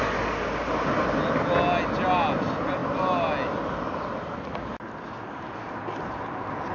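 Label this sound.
car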